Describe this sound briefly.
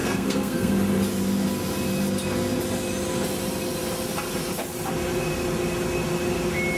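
Steady running hum and hiss of laundry machinery: an automatic shirt folding machine alongside steam pressing equipment, with occasional clicks.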